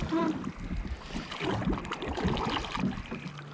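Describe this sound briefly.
A drift boat on the river: water moving around the hull and oars, with scattered knocks and some wind on the microphone.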